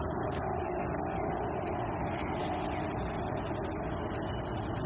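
Steady city street traffic: a continuous rumble of cars and motorcycles on a multi-lane road, with a brief click about half a second in.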